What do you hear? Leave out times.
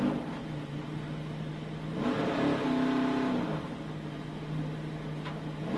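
NASCAR stock car's V8 engine running at low speed, heard from on board, with three blips of the throttle.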